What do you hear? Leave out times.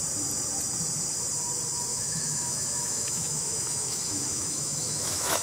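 Steady high-pitched insect chorus of crickets or cicadas, with occasional short clicks and rustles.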